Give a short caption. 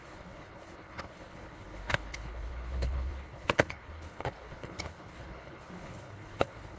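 Scattered sharp clicks and taps of hard plastic as a Toshiba Satellite C55 laptop's battery is pushed into its bay and the bottom case is worked with a screwdriver.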